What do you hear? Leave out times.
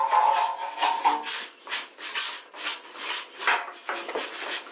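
Steel shovel scraping and chopping through sand-cement mortar on a concrete floor: a continuous run of gritty scrapes and clinks.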